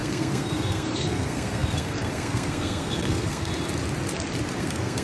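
Steady noise of heavy rain and floodwater rushing along a flooded street, with no break or sudden event.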